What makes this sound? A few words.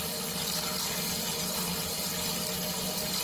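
fuel pump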